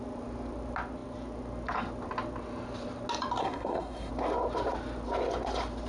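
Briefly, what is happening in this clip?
Scattered light clinks and knocks of a spoon and plastic jugs and bowls being handled as pink colorant is added to cold process soap batter.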